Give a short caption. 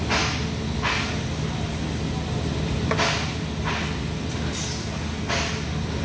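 TIG welding on 4-inch carbon steel pipe: a steady hum and hiss.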